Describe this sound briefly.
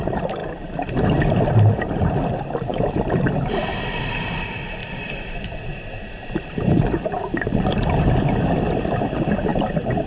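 Scuba diver breathing through a regulator underwater.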